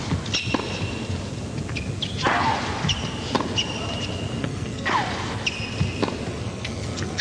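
A tennis rally on an indoor court: the ball is struck back and forth as sharp racquet pops, with short high shoe squeaks on the court surface. Three short cries falling in pitch come from a player on strokes, about two and a half seconds apart.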